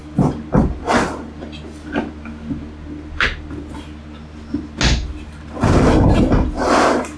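Round plywood lid being shifted and turned on the rim of a plastic bucket by hand: a few sharp knocks of wood against plastic, with the sharpest about four and a half seconds in, and stretches of scraping and rubbing, the longest just after it.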